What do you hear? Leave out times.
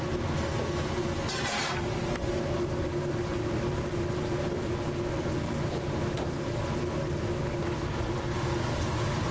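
Steady rumble and hum of commercial kitchen cooking equipment running beside a stainless basket cooker of boiling water.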